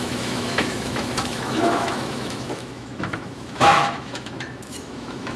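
Kitchen clatter: metal utensils and dishes clinking and knocking, with one louder, brief rushing scrape about three and a half seconds in.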